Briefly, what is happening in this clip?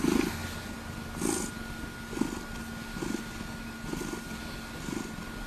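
Ragdoll cat purring while being stroked.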